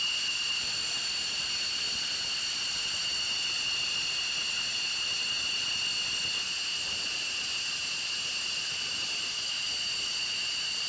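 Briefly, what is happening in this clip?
An F-15 Eagle's jet engines idling: a steady high-pitched whine over a loud hiss, holding constant throughout.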